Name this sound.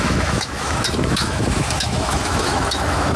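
wok spatula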